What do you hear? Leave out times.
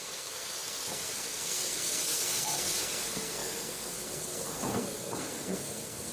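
Steam locomotive rolling slowly, its cylinders hissing steam.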